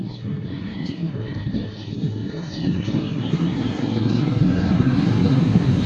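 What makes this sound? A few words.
vehicle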